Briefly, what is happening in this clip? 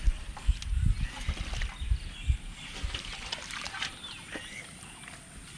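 Hands and bare feet splashing and sloshing in shallow muddy water, with scattered small irregular splashes and clicks.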